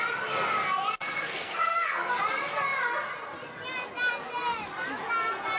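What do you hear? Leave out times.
Many young children chattering and calling out at once, with two brief clicks.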